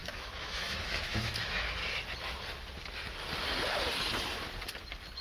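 Soft rustling and handling noise with a few light clicks as a handheld camera is moved about inside a car and rubs against the seat upholstery, swelling into a louder rustle about three and a half seconds in.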